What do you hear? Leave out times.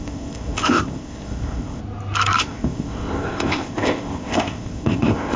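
Kitchen handling noises while sandwiches are made: a few sharp knocks and clatters.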